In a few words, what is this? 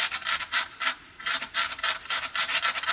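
paper scratching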